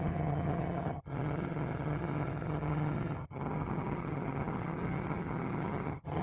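Vintage British Seagull single-cylinder two-stroke outboard running steadily, driving a small inflatable dinghy along. The running sound is broken three times by brief silences.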